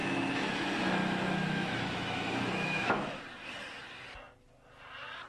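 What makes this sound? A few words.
electric drill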